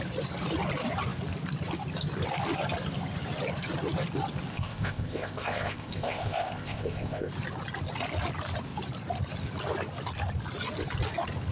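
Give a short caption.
Shallow seawater trickling and lapping at the shoreline, with scattered faint clicks and knocks from handling the rod, line and a just-landed fish.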